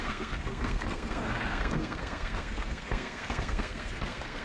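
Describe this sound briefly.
Mountain bike riding down a rocky dirt trail: tyres crunching over rock and gravel.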